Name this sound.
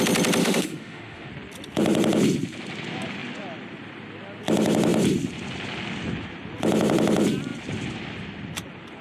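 machine gun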